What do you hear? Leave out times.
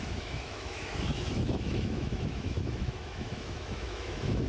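Airbus A380's four jet engines running at low taxi thrust, a steady rumble with a hiss that swells a little as the airliner rolls past and turns away.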